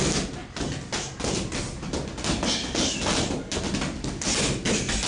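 Irregular thuds and taps of boxing sparring: padded gloves hitting gloves and bodies, mixed with quick footwork on the ring floor.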